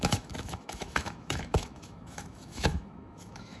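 A deck of oracle cards being shuffled and handled by hand: a handful of sharp, irregularly spaced card snaps and taps that stop about three seconds in.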